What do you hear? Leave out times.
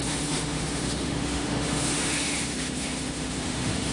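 Small petrol-engine pressure washer running steadily, its water jet hissing against a cast-iron diesel engine block and cylinder head.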